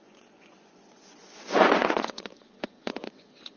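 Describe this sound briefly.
Dwarf lop rabbit biting into a raw carrot and chewing it, a crisp crunching.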